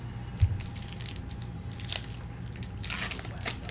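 Foil baseball-card pack wrapper crinkling and tearing as it is opened by hand, in short bursts about three seconds in. A soft thump comes about half a second in.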